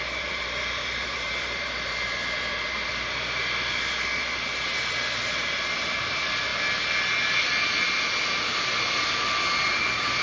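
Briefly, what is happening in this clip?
Air Force One, a Boeing 707-based VC-137, taxiing in with its four jet engines whining.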